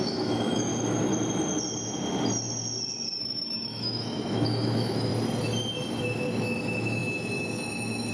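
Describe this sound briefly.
JR East 205-3100 series electric commuter train running into a station and slowing.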